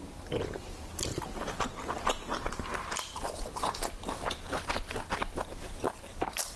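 Close-miked eating sounds: chewing and wet mouth clicks and smacks, many short ones a second.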